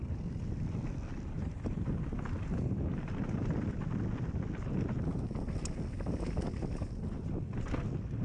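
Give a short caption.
Wind buffeting an action-camera microphone on a mountain bike riding fast down a dirt forest trail, over a steady rumble of knobby tyres on the ground.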